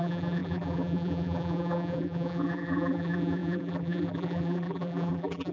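Steady engine and road noise of a moving two-wheeler, heard from the rider's seat, with a few sharp clicks near the end.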